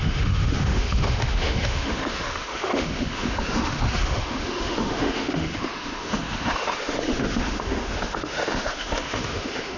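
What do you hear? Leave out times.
Mountain bike rolling down a rocky, boulder-strewn trail: tyres crunching over loose stones, with frequent knocks and rattles from the bike and a steady low rumble underneath.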